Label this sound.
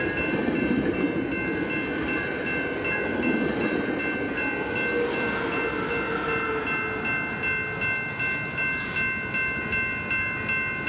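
crossing bell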